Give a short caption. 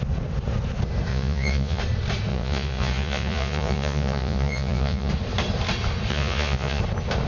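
Freight train of covered hopper cars and tank cars rolling past, its wheels clacking over rail joints in a long irregular run of sharp clicks over a steady low rumble.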